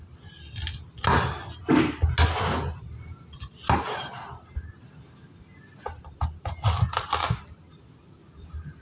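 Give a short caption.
Kitchen knife cutting through a bitter melon and knocking on a thick wooden chopping block.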